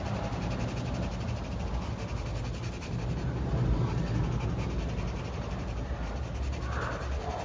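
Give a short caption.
A coloured pencil shading on paper: a faint, steady scratchy rubbing of the pencil lead across the sheet.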